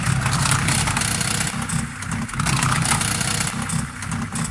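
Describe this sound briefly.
A steady mechanical drone.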